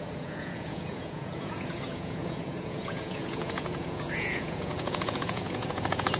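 A myna bathing in a shallow bowl of water, with rapid splashing and wing flicks from about two and a half seconds in until past the middle. Two short bird chirps are heard over a steady low background rumble.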